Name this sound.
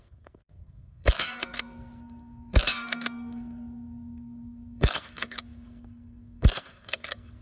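rifle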